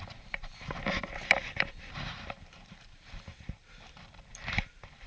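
Double-bladed kayak paddle strokes: the blades splashing and dripping in the water, with irregular knocks scattered through the strokes, the loudest a little before the end.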